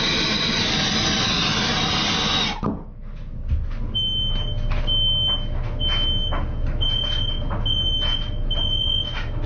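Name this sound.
brazing torch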